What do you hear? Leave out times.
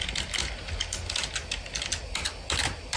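Computer keyboard typing: faint, quick key clicks in short irregular runs.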